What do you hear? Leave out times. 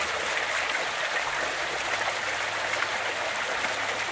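Small waterfall: thin streams of water falling down a rock face and splashing into a shallow pool, a steady trickling splash.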